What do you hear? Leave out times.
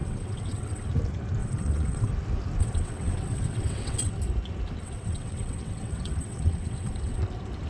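Seawater sloshing and lapping steadily against the hull of a small boat.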